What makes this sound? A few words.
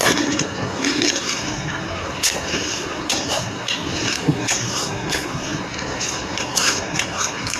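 rice cracker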